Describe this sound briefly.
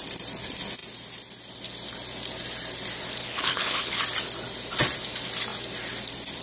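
Breaded potato balls deep-frying in hot oil in a pot, a steady sizzle full of small crackling pops.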